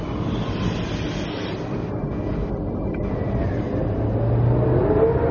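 Queensland Rail ICE electric train running in along the platform: a steady rumble of wheels on track that grows louder in the last couple of seconds, with an electric motor whine that rises in pitch and then holds.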